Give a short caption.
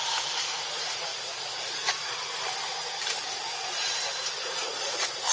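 Steady high-pitched hiss with no change in level, broken by a few faint clicks.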